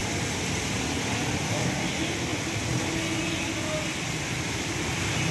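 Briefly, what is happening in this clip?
Steady city street traffic din: motorcycles, tricycles and cars running past on a wet road, their engines and tyres mixing into one continuous noise.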